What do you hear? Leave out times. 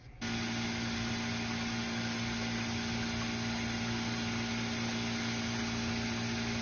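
Hoshizaki ice machine running in its ice-making cycle: a loud, steady mechanical hum with a strong low tone and a hiss of water splashing over the evaporator plate.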